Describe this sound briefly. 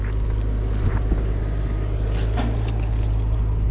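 A steady low rumble, with scattered sharp clicks and rattles of climbing hardware (carabiners and rope gear) as a climber shifts on the trunk of a pine.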